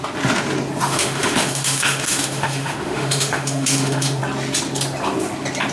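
Irregular light metallic clicks and clinks from a horse's halter buckles and lead-rope snap being handled, over a steady low hum that stops about four and a half seconds in.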